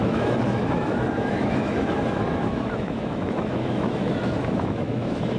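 Zierer Tivoli family roller coaster train running along its steel track, heard from on board: a steady rumble of the wheels on the rails, with wind on the microphone.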